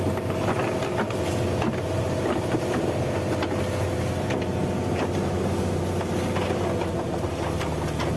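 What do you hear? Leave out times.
Engine of a motorized outrigger fishing boat running steadily under way, with wind and rushing water over it.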